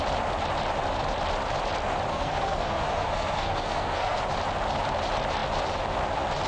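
Steady rush of wind and road noise from a car driving at speed, picked up by a camera mounted on the car's hood, with a deep rumble underneath.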